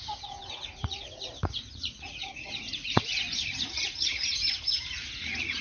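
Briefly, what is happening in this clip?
Domestic chickens clucking softly as they forage, among scattered sharp clicks.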